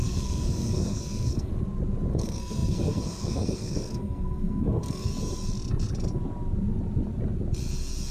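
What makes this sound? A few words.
fishing reel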